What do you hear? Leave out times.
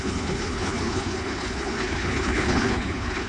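Freight train cars rolling past: a steady rumble of steel wheels on the rails that eases slightly.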